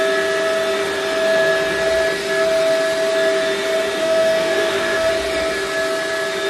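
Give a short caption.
Shark upright vacuum cleaner running steadily as it is pushed over an area rug: a constant motor whine over the hiss of the suction, swelling and easing slightly with the strokes.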